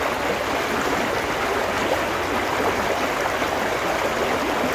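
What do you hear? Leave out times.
Small trout stream rushing over rocks, a steady babble of white water with no let-up.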